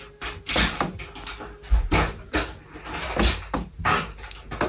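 A run of irregular knocks and thumps, about a dozen over five seconds, starting about half a second in, then an abrupt cut to silence just after the end.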